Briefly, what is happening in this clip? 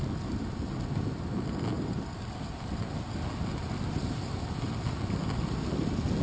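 Low, muffled rumble of wind and road vibration on a handlebar-mounted GoPro Hero 2 while a bicycle rides through wet city traffic.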